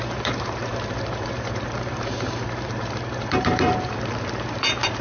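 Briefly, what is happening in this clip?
Pan of mung-bean soup with cabbage and shrimp bubbling on the stove, with a wooden spoon stirring. The spoon knocks against the pan a few times.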